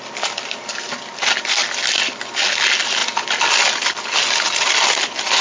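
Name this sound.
plastic bag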